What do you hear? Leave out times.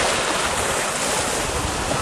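Sea surf washing steadily onto the shore.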